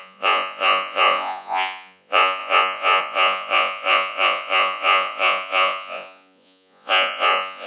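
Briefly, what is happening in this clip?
Eight-month-old chow chow puppy barking at another dog over his bone.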